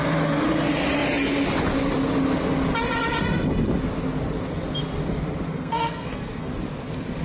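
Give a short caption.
Light road traffic: engines of passing motorcycles and cars, with vehicle horns honking several times, some as quick repeated beeps.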